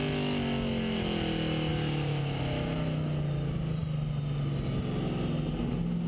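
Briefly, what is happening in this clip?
Dekon Chevrolet Monza race car's engine, heard from inside the cockpit at race pace.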